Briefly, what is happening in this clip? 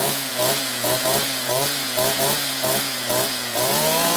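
Maruyama MB326SB brush cutter engine running.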